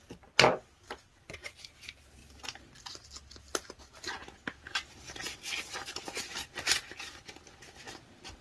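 Clear plastic cash envelopes and Canadian polymer banknotes being handled, crinkling and rustling in short bursts. There is one sharp click about half a second in.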